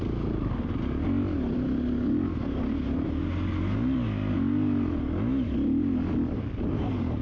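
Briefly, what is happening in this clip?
GasGas EC 350F's single-cylinder four-stroke engine running hard, its pitch rising and falling again and again as the throttle is opened and closed.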